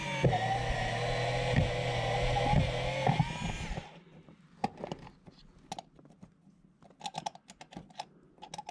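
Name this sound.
cordless screwdriver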